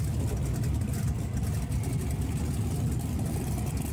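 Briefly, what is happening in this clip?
Twin-turbo Corvette drag car's engine running loud and rough in the staging lanes.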